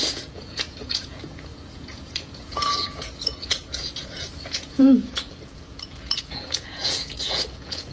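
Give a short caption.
Close-up eating sounds of someone chewing and smacking on braised pork ribs, with chopsticks clicking against a bowl.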